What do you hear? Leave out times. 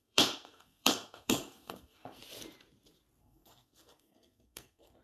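Cardboard trimmer box being torn open at the bottom.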